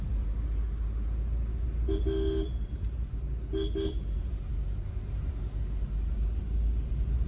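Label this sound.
car horn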